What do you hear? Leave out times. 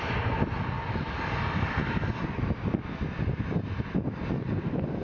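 Twin rear-mounted turbofan engines of a Bombardier CRJ regional jet at take-off power during its take-off roll, giving steady jet noise.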